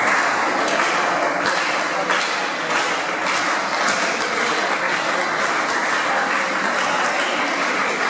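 Live wrestling crowd applauding: a steady wash of clapping with voices mixed in.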